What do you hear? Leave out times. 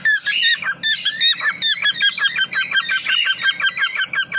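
Cockatiel chicks begging while the hen feeds them.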